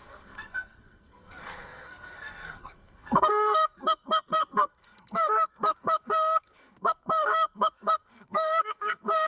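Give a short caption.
A flock of geese honking overhead.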